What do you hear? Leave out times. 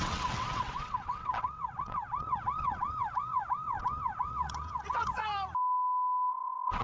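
Police siren in a fast yelp.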